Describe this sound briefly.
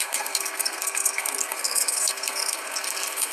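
Light clicking and clattering of small hard objects being handled, coming thick and fast in places, over a steady faint hum.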